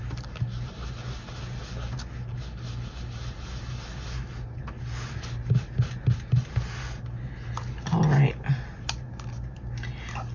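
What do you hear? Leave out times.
Blending brush scrubbing and dabbing ink onto cardstock, a soft papery rubbing.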